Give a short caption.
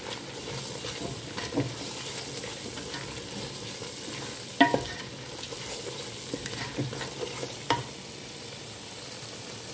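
Thick curry spice paste frying and bubbling in oil in a pot while a spatula stirs and scrapes through it. There are occasional knocks of the spatula against the pot.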